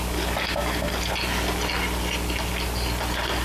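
Closed-mouth chewing picked up close by the microphone: soft, irregular little mouth clicks and smacks.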